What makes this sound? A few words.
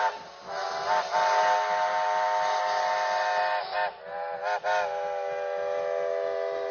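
steam locomotive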